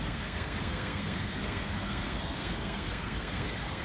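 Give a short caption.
Steady city traffic noise with the running hum of an outdoor escalator, even throughout with no distinct events.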